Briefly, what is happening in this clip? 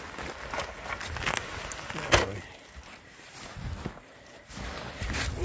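Footsteps crunching through deep snow, uneven and irregular.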